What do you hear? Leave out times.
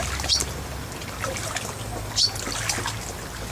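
Barn swallows calling: sharp high chirps.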